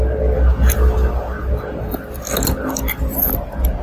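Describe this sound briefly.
Light clicks and scrapes of a smartphone's circuit board and flex cables being handled and pressed into place in the phone frame, with a few sharper clicks.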